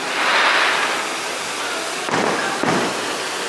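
Aerial fireworks bursting: a hiss about half a second in, then two sharp bangs about half a second apart a little past halfway, and another bang near the end.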